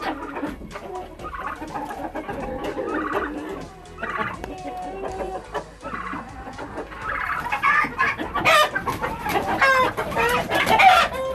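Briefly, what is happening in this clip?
Chickens squawking and clucking in a coop while roosters are grabbed by hand and carried by the legs, with a rooster crowing and wings flapping.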